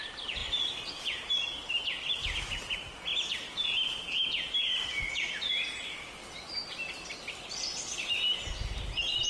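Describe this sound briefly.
Several songbirds singing and chirping at once, a dense, continuous spring chorus.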